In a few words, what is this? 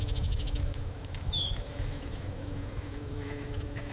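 bird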